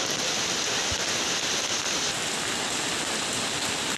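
Steady heavy rain falling, an even dense hiss with a few single drops ticking close by.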